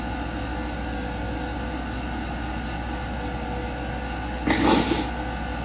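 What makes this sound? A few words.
crying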